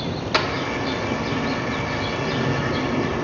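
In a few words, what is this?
bird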